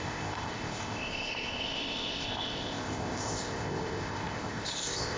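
Outdoor ambience: a steady low background hum, with a few short high-pitched chirps, the loudest about four and a half seconds in, and scattered faint ticks.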